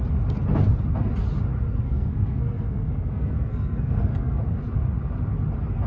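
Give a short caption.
Kintetsu 80000 series "Hinotori" limited express train running at speed, heard from inside the passenger cabin: a steady low rumble of wheels on rail, with a few faint clicks.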